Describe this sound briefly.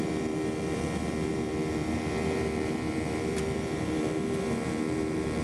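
Cabin noise of a Boeing 737-800 in the climb after takeoff: its CFM56-7B turbofan engines make a steady drone with a low rumble and several held tones.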